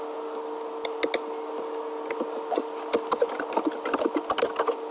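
Typing on a computer keyboard: irregular key clicks that begin about a second in and come thicker after the halfway point, over a faint steady hum.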